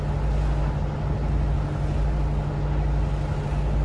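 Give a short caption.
Tugboat's diesel engine running steadily, a constant low drone with a deep rumble under it.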